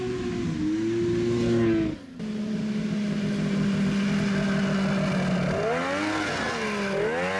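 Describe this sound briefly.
Polaris XLT 600 two-stroke snowmobile engine in a small off-road buggy, revving up and down again and again as it accelerates and backs off, its pitch sweeping high and low.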